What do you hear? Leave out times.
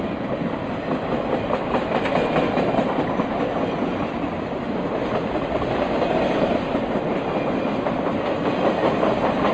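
Norfolk Southern RoadRailer trailers rolling past on their rail bogies: a steady rolling rumble with wheels clicking over the rail joints.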